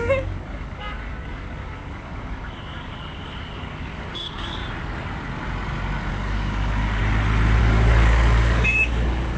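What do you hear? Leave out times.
Road traffic rumble.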